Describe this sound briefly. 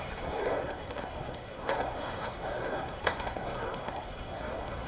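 Climbing gear clinking.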